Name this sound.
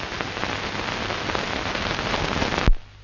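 film noise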